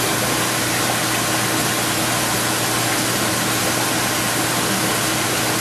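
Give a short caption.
Steady low machine hum under an even hiss.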